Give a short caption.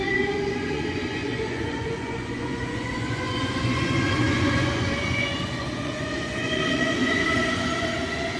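SBB double-deck electric train pulling out and accelerating away, its traction drive whining in several tones that rise steadily in pitch.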